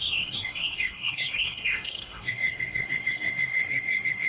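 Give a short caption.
Nightingale singing.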